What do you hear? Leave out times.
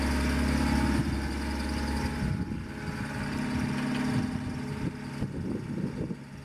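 Kubota KX040 mini excavator's diesel engine running while the machine works its hydraulics and slews.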